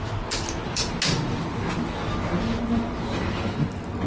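Elevator's sliding doors closing on a KONE-modernized door operator: three sharp clicks in the first second and a half, the last the loudest, then a low, steady whir as the doors slide shut.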